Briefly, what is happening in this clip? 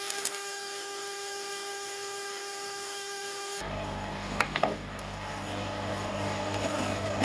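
Heat gun running steadily, shrinking heat-shrink tubing.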